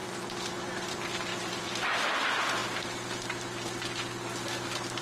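Burning wooden garage crackling and popping over a steady low hum. About two seconds in comes a loud rushing hiss lasting under a second.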